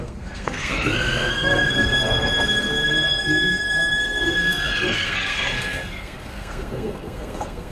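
Beam Imminent Warning siren of the Proton Synchrotron: a single tone that winds up about a second in, holds steady for several seconds, then winds down and stops about six seconds in. It signals that the machine has been switched to beam mode and beam is about to be sent in.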